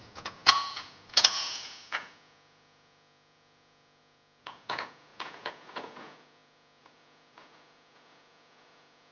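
Sharp metallic clicks and clinks of hand tools and bolts on truck suspension hardware. There is a quick run of them at the start, then a pause, then another cluster about four and a half seconds in.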